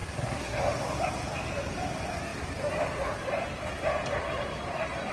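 Busy outdoor street ambience: a crowd of voices chattering, with a motor scooter's engine passing close by and fading at the start, over a low traffic rumble.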